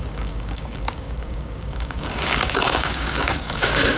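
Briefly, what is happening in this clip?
Package wrapping crinkling and rustling as it is handled and torn open by hand.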